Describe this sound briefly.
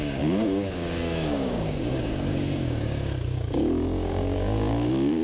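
A 125cc motocross bike's engine revving hard, its pitch climbing and falling over and over as the rider works the throttle and gears, with several sharp drops in revs.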